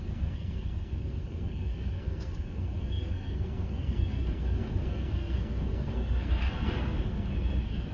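Norfolk Southern freight train's cars rolling past: a steady low rumble of wheels on rail, with faint high-pitched squeals now and then and a brief burst of noise about six seconds in. It is heard from inside a parked car.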